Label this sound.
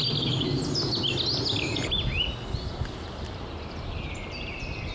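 songbird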